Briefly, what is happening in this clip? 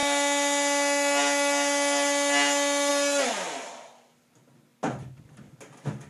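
Cordless Dremel oscillating multi-tool cutting through a plexiglass sheet.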